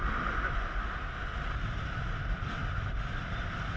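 Wind buffeting the microphone: a steady low rumble with an even hiss over it.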